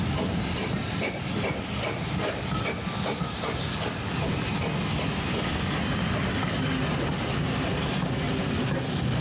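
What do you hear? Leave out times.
GWR Modified Hall 4-6-0 steam locomotive No. 6989 'Wightwick Hall' pulling away with its train.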